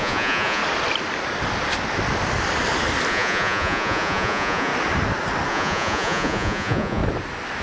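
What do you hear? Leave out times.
Wind buffeting the microphone over the hiss of small waves breaking and washing in shallow surf.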